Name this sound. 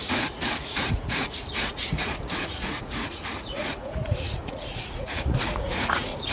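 sanding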